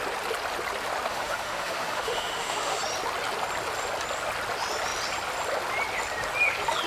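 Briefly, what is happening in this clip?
Steady, faint rushing of a nearby stream, with short high chirps here and there, typical of small birds.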